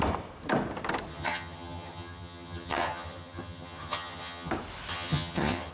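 A house's front door being opened: scattered small knocks and clicks, with one sharp latch-like click about two and a half seconds in.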